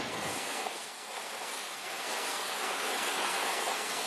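Hanshin 'akadō' red express train passing close by a platform at speed: a steady, loud rush of wheel and air noise.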